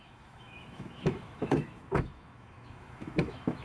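Chevy Volt's front door being tried: a series of sharp clicks and knocks from the handle and latch, in two groups of three. The door won't open because the crash-damaged front fender, pushed back, pinches it.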